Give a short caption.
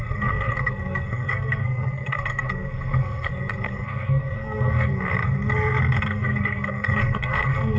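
Off-road 4x4's engine running at low revs as it crawls over rough trail, its note rising and falling with the throttle, heard from inside the open cab. Scattered knocks and rattles come from the vehicle working over the ground.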